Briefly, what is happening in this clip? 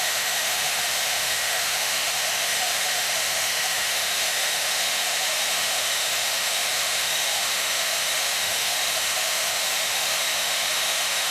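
Steady rushing airflow from a small electric motor-driven appliance, with a faint high whine.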